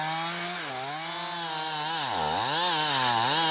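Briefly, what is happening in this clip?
Small engine running at high speed with a steady note.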